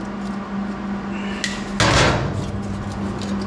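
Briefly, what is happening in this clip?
Hand shears snipping a cardboard template, two sharp clicks.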